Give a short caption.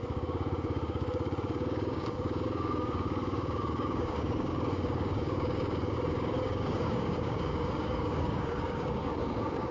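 Yamaha FZ25 motorcycle's single-cylinder engine running as the bike rides slowly along, heard from a camera on the bike.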